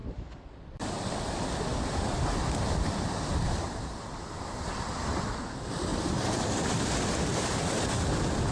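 Surf surging and splashing over jetty rocks close by, starting suddenly about half a second in and swelling louder about five and a half seconds in, with wind buffeting the microphone.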